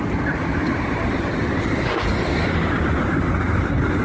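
Steady low rumble of city street and traffic noise picked up by a phone, with one short click about two seconds in.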